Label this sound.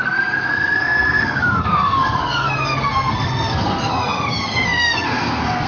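siren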